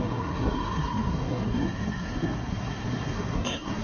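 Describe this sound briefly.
Motorcycle riding along at low speed, engine running under steady road and wind noise, with a faint steady whine throughout.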